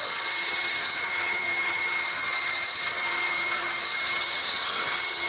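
Electric rotary car polisher running at a steady speed, its motor giving an even high-pitched whine as the pad is worked over a car's painted body panel.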